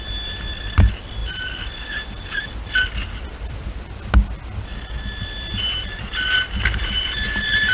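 Electric motor and gearbox of a scale RC rock crawler whining as it climbs, the pitch stepping up and down with the throttle in several stretches. Two sharp knocks, one about half a second in and one near the middle, stand out as the loudest sounds.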